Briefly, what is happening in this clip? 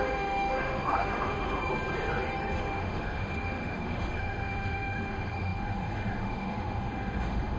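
Regional passenger train hauled by an FS E464 electric locomotive moving along the platform.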